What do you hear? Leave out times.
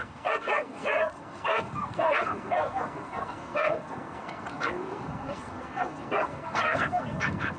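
Shetland sheepdog barking repeatedly in short yips, in quick runs of several barks separated by brief pauses.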